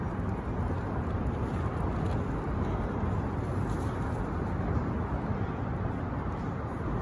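Steady noise of road traffic, a constant wash of passing vehicles with no single event standing out.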